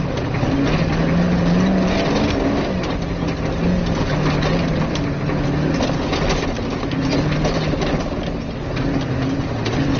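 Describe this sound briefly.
An off-road rally car's engine heard from on board, its pitch climbing under throttle and dropping back again and again as it changes gear. Constant rattles and knocks from the car bouncing over rough ground run underneath.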